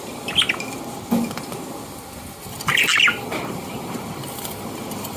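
Budgerigars chirping: a short chirp about half a second in, then a louder, longer chirp about midway.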